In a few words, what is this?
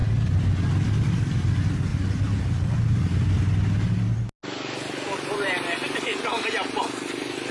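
voices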